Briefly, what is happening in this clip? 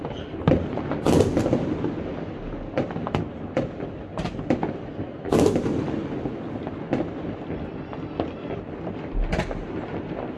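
Fireworks going off all across a town.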